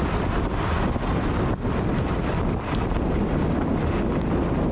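Jeep Patriot driving on a gravel road, heard from a microphone mounted outside by the front wheel: wind buffeting the microphone over the rumble of tyres on gravel, with small stones clicking.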